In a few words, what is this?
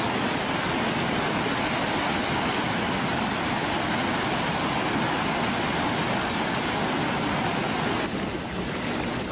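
flood water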